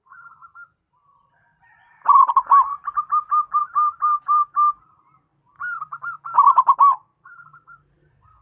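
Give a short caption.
Zebra dove (perkutut) singing: phrase after phrase of rapid staccato cooing notes, each run ending in a few louder, slightly lower coos, with short pauses between phrases.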